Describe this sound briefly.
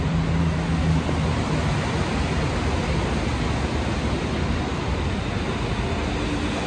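Steady hiss of rain with a Metro de Santiago AS-02 train running slowly, its low humming tones shifting in steps.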